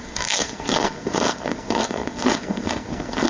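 Chewing a khao taen crispy rice cracker topped with green curry: a string of crisp crunches, about two a second, the loudest being the first bite under half a second in.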